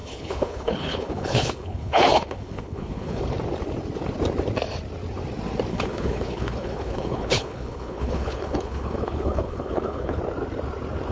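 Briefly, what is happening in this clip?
Steady noise of a vehicle on the move along a road.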